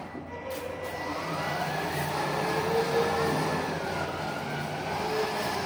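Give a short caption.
Battery-powered children's ride-on toy car driving across a concrete floor: its small electric drive motors and gearbox whine, and the pitch rises and falls smoothly as the car speeds up and slows, over the rumble of plastic wheels.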